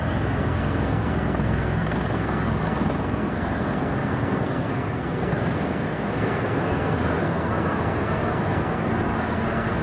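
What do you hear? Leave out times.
Marine MV-22 Osprey tiltrotor flying overhead with its nacelles tilted up in helicopter mode.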